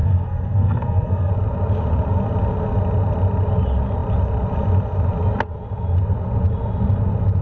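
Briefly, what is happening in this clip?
Steady low rumble of wind buffeting the microphone and road noise from a bicycle being ridden along a street.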